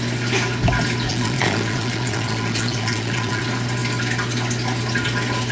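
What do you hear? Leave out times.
Steady low hiss with a constant low hum, and a few faint rustles and soft clicks as items are handled and pulled out of a fabric Christmas stocking.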